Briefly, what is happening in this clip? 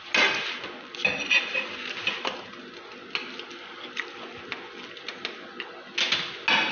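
A fork and plate clinking while someone eats toast, with a few short eating noises in between.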